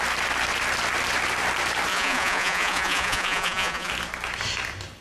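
Audience applauding, many hands clapping at once; the clapping thins out and dies away over the last second.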